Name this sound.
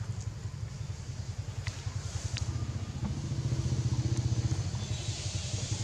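engine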